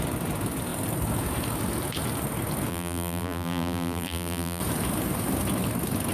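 Bicycle rolling over asphalt: a steady low rumble of tyres on the pavement, with two faint clicks about one and a half and three and a half seconds in.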